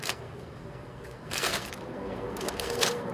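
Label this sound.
plastic bag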